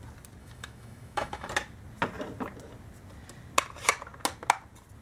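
Craft supplies being handled on a tabletop: a few scattered clusters of sharp clicks and light taps as small tools and items are picked up and put down.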